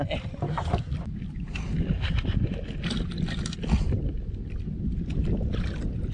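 Wind buffeting the microphone over water sounds on a small wooden outrigger boat, with scattered short clicks and knocks as a fishing handline and gear are handled.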